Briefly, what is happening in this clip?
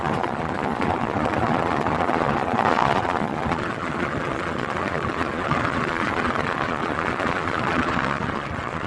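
Car driving at speed, heard from inside the cabin: a steady rush of road and wind noise.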